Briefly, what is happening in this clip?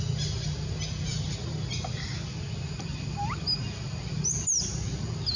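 Birds calling in short, high, sweeping chirps over a steady low rumble.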